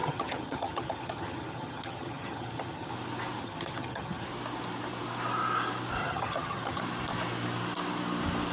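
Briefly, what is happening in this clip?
Replacement keyboard on a Lenovo ThinkPad T410 laptop, keys pressed one at a time in scattered light clicks as each key is tested after the keyboard swap.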